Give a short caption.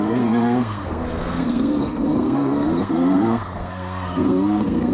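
Two-stroke Yamaha YZ125X dirt bike engine being ridden on and off the throttle.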